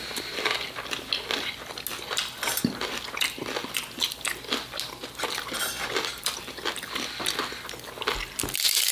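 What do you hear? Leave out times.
Close-miked crunching and chewing of hard-shell tacos: many small crisp cracks, with a few louder bites.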